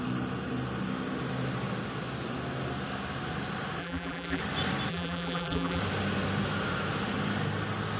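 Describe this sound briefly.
Steady road traffic: cars and motorcycles passing, their engines humming and fading as each goes by.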